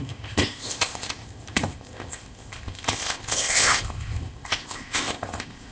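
A foil trading-card pack being torn open and crinkled by hand, in short rustling bursts. The loudest tearing stretch lasts about a second from roughly three seconds in.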